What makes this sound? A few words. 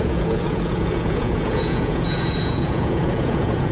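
diesel locomotive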